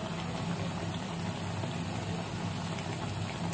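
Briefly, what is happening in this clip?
Palak pakoras (spinach fritters) deep-frying in hot oil, a steady sizzling hiss with small scattered pops.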